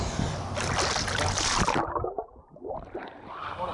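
Pool water splashing and sloshing right at a GoPro's microphone; about two seconds in the camera dips under the surface and the sound suddenly goes dull and muffled, clearing again as it comes back up near the end.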